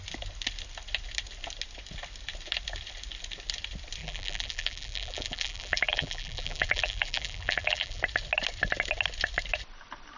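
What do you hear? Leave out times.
Underwater sound picked up by a camera in a waterproof housing while snorkelling.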